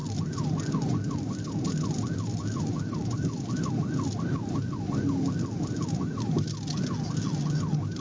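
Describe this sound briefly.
Police cruiser's siren sounding in a fast, repeating up-and-down yelp during a high-speed pursuit. It is heard from inside the car over steady engine and road noise.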